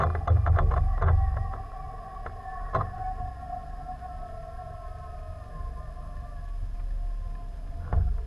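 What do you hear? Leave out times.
Muffled underwater sound picked up through a submerged camera's housing: a low rumble with faint humming tones that slowly sink in pitch.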